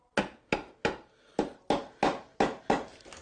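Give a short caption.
Hammer tapping on the aluminium gearbox housing of a BMW K100 to loosen it from the engine.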